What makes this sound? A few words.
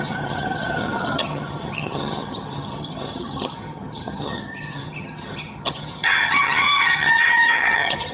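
rooster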